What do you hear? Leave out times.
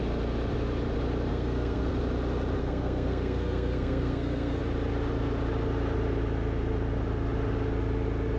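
Motorbike engine running steadily on the road, with wind rumble on the microphone.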